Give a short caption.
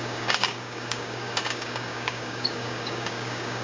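Flathead screwdriver tightening the screw on the ground lug of a metal electrical disconnect box: scattered small metallic clicks and ticks.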